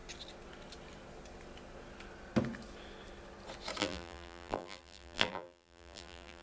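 A handful of knocks and taps of a kitchen knife on a paper-covered cutting board while a mackerel bait is bound with cotton thread and cut. The loudest knock comes a little under two and a half seconds in, with a few more over the next three seconds.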